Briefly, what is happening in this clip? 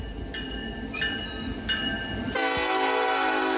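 Norfolk Southern SD70ACe diesel locomotive passing close with its air horn sounding.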